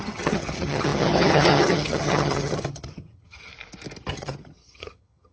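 Plastic dog-food bag crinkling and rustling for about three seconds as dry kibble is scooped out with a cup, then a few faint clicks and rattles.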